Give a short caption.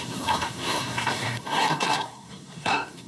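Metal parts of a folding camp table knocking and clattering as it is assembled and its roll-up slat top is laid onto the frame.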